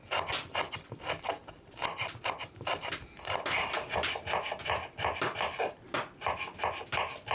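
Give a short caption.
Kitchen knife slicing garlic cloves on a wooden cutting board.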